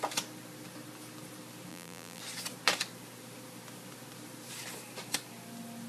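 Pen and paper index cards being handled on a wooden desk: faint scratching of writing and a few small taps, the sharpest about two and a half seconds in.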